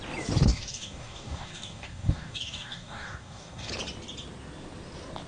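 Birds chirping faintly and scattered, with two soft thumps about a second and two seconds in.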